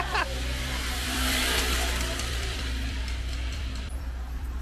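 A motorcycle passing close by on a cobblestone street: its engine swells, is loudest about two seconds in, and fades away.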